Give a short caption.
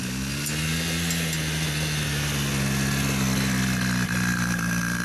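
Four-wheeler (ATV) engine running as it is ridden across the yard.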